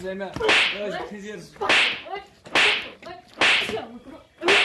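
Five sharp slaps, about one a second, landing on a man as he is beaten, with a man's voice crying out between them.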